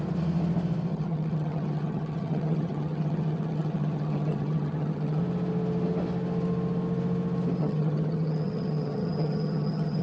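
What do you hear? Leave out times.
KiHa 185 series diesel railcar running at speed, heard from inside.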